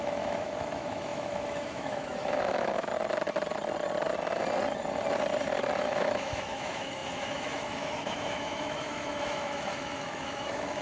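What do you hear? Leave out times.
Car engine and road noise picked up inside the cabin by a dashcam and played back at twenty times speed, so it comes out as a steady high whine that drifts up and down in pitch, over a rushing hiss.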